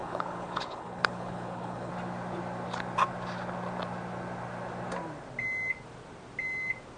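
Oster microwave oven running with a steady hum, which shuts off about five seconds in. Its end-of-cycle beep then sounds three times, about one a second, signalling that the heating cycle has finished.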